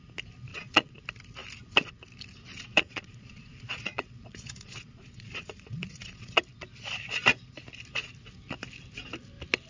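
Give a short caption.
Hands kneading soft aloo paratha dough of flour and mashed potato on a steel plate: irregular small sticky clicks and taps as the dough is pressed and folded.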